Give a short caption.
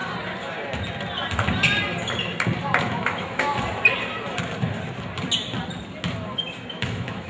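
A basketball being dribbled and bouncing on a hardwood gym floor during play.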